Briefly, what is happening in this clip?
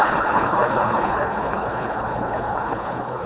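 A vehicle passing on the road, its tyre and road noise fading steadily as it drives away.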